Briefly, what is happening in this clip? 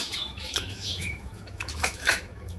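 Snails being eaten from the shell: a hissing slurp as the meat is sucked out, amid small clicks of snail shells against a plate.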